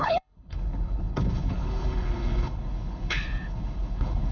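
Steady low rumble of road traffic, with a short high squeak about three seconds in.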